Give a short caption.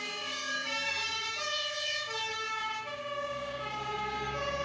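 Two or more German two-tone emergency sirens (Martinshorn) sounding at once at different pitches, each stepping back and forth between two notes, as fire engines drive past.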